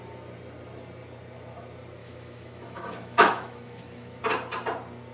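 Hand work on the metal rewinder-motor bracket being screwed to the side frame of a foiling machine: one sharp knock about three seconds in, then a few lighter clicks about a second later, over a steady low hum.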